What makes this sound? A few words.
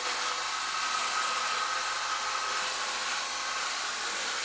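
belt sander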